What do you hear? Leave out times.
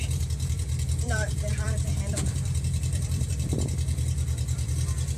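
A vehicle engine idling steadily, a low even hum.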